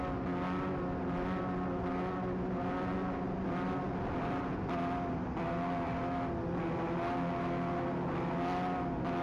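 Sport motorcycle engines running at steady high revs at freeway speed, the pitch dipping and rising slightly every second or two as the throttle is worked, over heavy wind and road noise.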